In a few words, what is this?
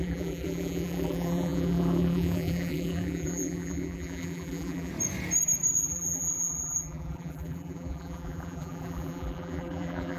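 vehicle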